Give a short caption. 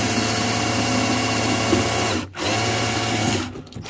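Parkside cordless drill spinning a drill-driven pump at a steady speed, drawing air and diesel out of a car's fuel line to bleed the diesel fuel system.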